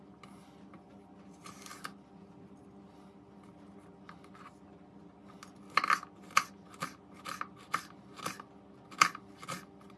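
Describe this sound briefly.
Kitchen knife cutting a green bell pepper on a bamboo cutting board: scattered taps and crunches of the blade going through the pepper.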